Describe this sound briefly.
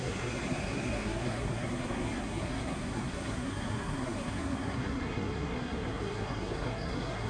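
Railway train running: a steady rumble with a low hum underneath.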